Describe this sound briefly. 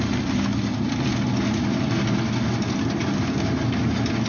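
Ring die feed pellet mill running steadily as it presses feed into pellets, a continuous mechanical hum with a strong low tone.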